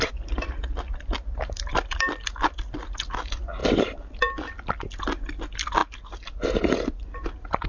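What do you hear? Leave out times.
Close-up eating sounds of a person eating noodle soup: wet chewing clicks throughout, broken by several longer slurps of noodles and broth.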